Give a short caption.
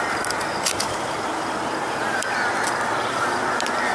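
Many birds chirping and calling at once over a steady background hiss.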